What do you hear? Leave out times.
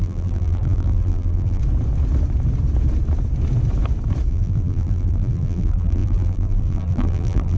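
Vehicle driving along a sandy dirt desert wash: a steady low rumble from the engine and tyres, with a few faint knocks.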